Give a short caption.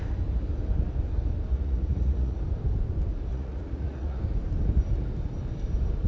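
Falcon 9 first stage's nine Merlin engines burning in ascent, heard as a steady, deep, noisy rumble.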